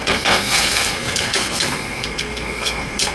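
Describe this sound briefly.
Clicks and clattering from the front bezel of a Cooler Master Storm Enforcer PC case as its inside clips are pressed and it is pulled off by hand. A series of sharp clicks.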